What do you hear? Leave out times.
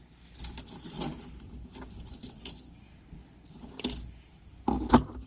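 A coil of thin brass-coloured jewelry wire handled on a wooden desk, with small metallic clinks and rattles and a few heavier knocks.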